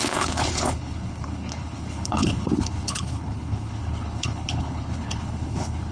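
Light clicks and taps of a Bosch alternator's aluminium end housing being handled and turned over on a workbench, with a brief scraping rustle at the start and a few sharp knocks spread through, the loudest about two and a half seconds in.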